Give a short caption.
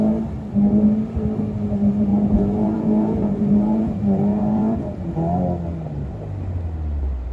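Maruti Suzuki Gypsy's engine running under throttle at a steady pitch.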